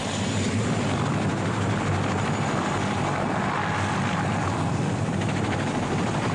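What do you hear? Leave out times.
Mil Mi-2 helicopter's twin turboshaft engines and rotor running close by in low flight. The noise is steady.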